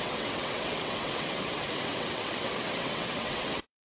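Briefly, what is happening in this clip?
Waterfall pouring.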